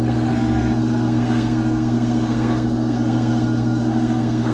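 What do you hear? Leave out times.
Electric potter's wheel running at a steady speed, its motor giving a steady hum.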